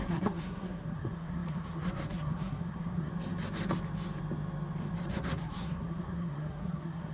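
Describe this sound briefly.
Kitchen knife cutting through a tomato onto a wooden cutting board.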